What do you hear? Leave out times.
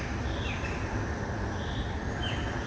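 Outdoor ambience of birds calling: many short high chirps and a few quick falling calls.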